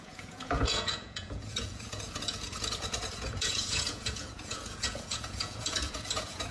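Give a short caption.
A roux and cold fish stock being stirred briskly in a stainless steel saucepan: quick, repeated scraping and tapping of the utensil against the pan as the stock is worked into a sauce.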